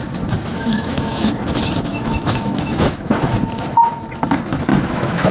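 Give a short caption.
Items being handled at a supermarket checkout.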